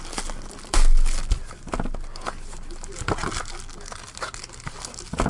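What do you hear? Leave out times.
Foil wrapper of a baseball card pack being torn open and crinkled by hand, an irregular run of crackles and rips.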